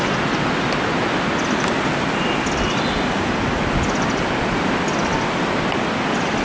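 Steady outdoor background hiss, with a faint high chirping repeated about once a second and a few soft clicks.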